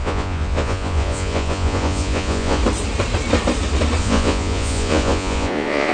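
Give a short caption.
Rail King battery-powered toy train running along plastic track, its small motor and wheels making a steady, dense rattling clatter over the track joints.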